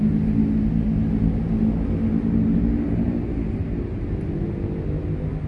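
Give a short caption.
Steady drone of a distant engine-driven vehicle.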